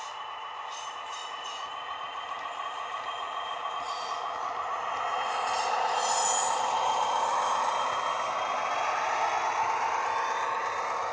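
Sound decoder in a model Class 43 Warship diesel-hydraulic locomotive playing its twin diesel engines running, with a steady turbo whistle over the engine note, through the loco's small onboard speaker. It swells louder about halfway through as the locomotive comes round toward the camera.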